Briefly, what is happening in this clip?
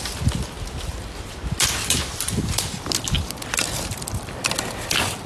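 Stick fire in a ground-oven pit crackling.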